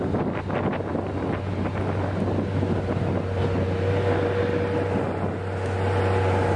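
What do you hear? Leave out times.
An engine running steadily at a constant speed, with some wind on the microphone.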